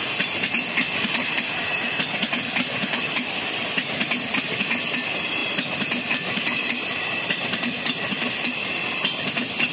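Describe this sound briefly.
Indian Railways passenger coaches of the Sabarmati Express passing at speed through a station, wheels on the rails making a steady rapid clickety-clack over a continuous rumble.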